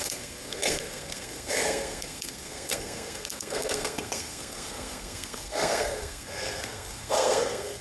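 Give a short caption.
A cyclist breathing hard while pedalling up a steep road climb, with sharp irregular clicks and rattles from the bicycle.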